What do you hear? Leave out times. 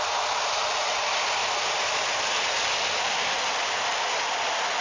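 EP07 electric locomotive and its PKP Intercity coaches passing close by.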